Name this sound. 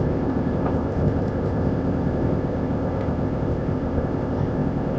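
diesel railcar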